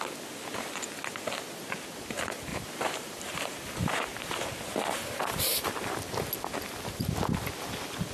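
Hiking footsteps crunching and scuffing on loose stones and gravel on a steep descent, coming unevenly. A few heavier thumps come near the end.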